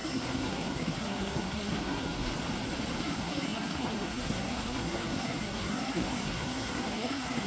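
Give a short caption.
Waterfall: the steady rush of water pouring over a rock ledge into a pool.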